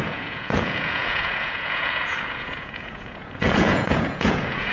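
Aerial fireworks bursting: one sharp bang about a second in, fainter crackling after it, then a quick run of three or four loud bangs near the end.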